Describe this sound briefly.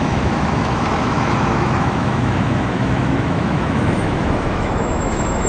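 Steady low rumble of vehicle engines and street traffic.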